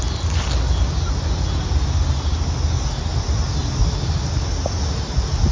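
Open-air ambience: a steady low rumble with a faint high insect hiss over it, and one sharp thump near the end.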